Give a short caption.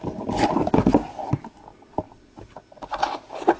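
Cardboard trading-card box being handled and opened.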